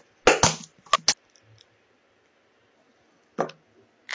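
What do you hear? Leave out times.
A silicone spatula stirring a soft cheese mixture in a glass bowl, giving a few sharp clicks and knocks against the glass.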